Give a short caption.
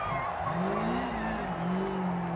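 Pickup truck's engine revving hard during a ramp jump, its pitch rising and falling repeatedly.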